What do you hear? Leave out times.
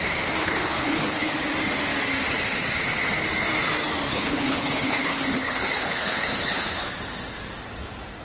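JR East E531 series electric commuter train passing at speed, its wheels running on the rails with a high whine over the noise.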